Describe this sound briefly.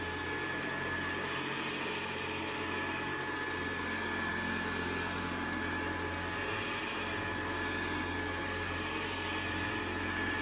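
Vintage Hoover upright vacuum cleaner running as it is pushed over carpet: a steady motor hum with a constant high whine.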